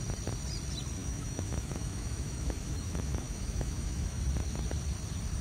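Steady high-pitched chorus of insects such as crickets, several thin tones held without a break, over a low rumble with faint scattered ticks.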